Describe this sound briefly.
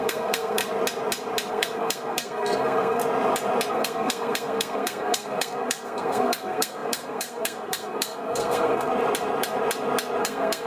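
Hand hammer striking a hot steel blade on a steel anvil in a rapid, steady run of blows, each ringing: the blade being forged at heat.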